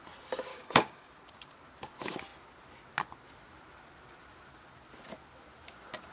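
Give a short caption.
Unboxing handling noise: a clear plastic box, cardboard sleeve and small plastic parts being handled. Irregular sharp clicks and taps come in clusters, with light rustling between them.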